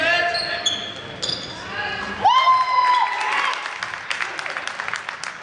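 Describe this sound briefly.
Spectators shouting in a gym during a basketball game.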